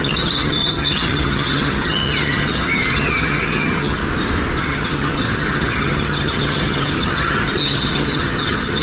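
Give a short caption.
Small songbirds singing.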